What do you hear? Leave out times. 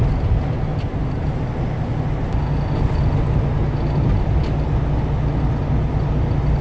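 Semi truck's diesel engine droning steadily at highway speed, heard from inside the cab along with tyre and road noise.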